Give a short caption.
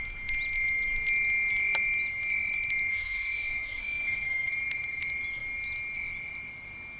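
A set of Japanese fūrin wind chimes ringing together in the breeze: Myōchin iron fire-chopstick chimes, Nambu cast-iron bells, Nousaku metal bells and a sanukite stone chime. They make a steady high, clear ring of overlapping strikes that never dies out.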